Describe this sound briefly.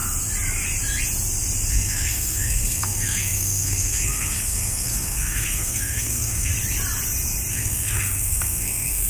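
A steady, high-pitched drone of a summer cicada chorus in the trees.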